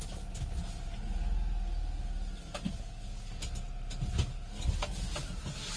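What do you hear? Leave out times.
Honda Acty mini truck's small three-cylinder engine running at low speed while the truck is driven slowly, heard from inside the cab as a steady low rumble.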